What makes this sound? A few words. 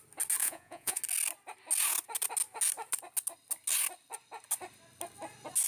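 adhesive tape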